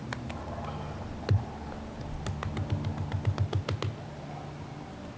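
Hands working fresh-dug red clay onto a mud fireplace: a soft thump about one and a half seconds in, then a quick run of soft pats as the clay is pressed and patted into place, with scattered light clicks.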